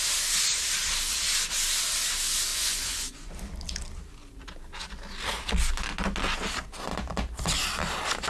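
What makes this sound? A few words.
magazine page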